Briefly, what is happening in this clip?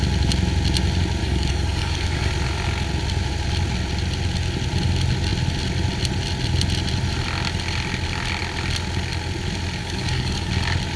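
Cessna 182H's six-cylinder Continental O-470 engine and propeller running steadily, heard from a camera mounted outside the aircraft.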